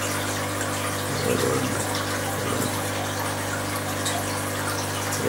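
Steady rush of running water from aquarium filtration and aeration, with a low steady hum underneath.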